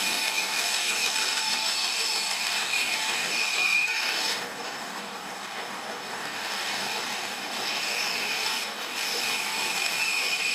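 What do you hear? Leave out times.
Band saw running and cutting a wooden ladle blank along a curve, a steady whine with the cutting noise rising and falling.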